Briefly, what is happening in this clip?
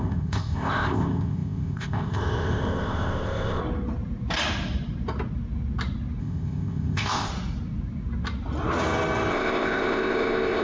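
Schroeder SPB 3200/3 hydraulic CNC folding machine working through a cycle.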